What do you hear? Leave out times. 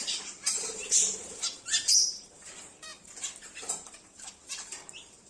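Zebra finches at a seed bowl: irregular flurries of wing flutters and quick, scratchy pecking in the seed, with a few short calls.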